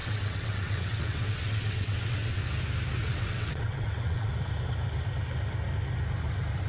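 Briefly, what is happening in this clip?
BNSF diesel-electric freight locomotives running as the train passes, a steady low engine drone under a hiss of wheel and rail noise.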